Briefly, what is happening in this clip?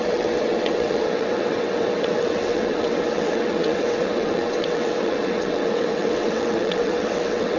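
Master Airbrush spray booth's exhaust fan running steadily with a constant hum. Over it an airbrush hisses in on-and-off spurts of spray.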